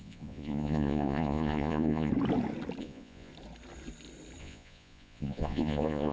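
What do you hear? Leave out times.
Scuba diver breathing underwater.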